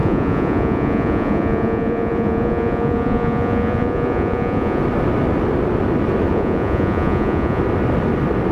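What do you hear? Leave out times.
Triumph Street Triple's three-cylinder engine pulling at highway speed, its note climbing slowly, with heavy wind noise on the camera.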